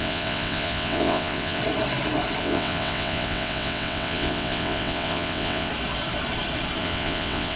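Toilet fill valve held open, water running steadily into the tank and spilling down the overflow tube into the bowl.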